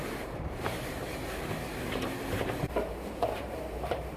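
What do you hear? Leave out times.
Hands rubbing and pressing crumbly flour mixture through a perforated aluminium colander, with soft scraping and scattered light ticks against the metal.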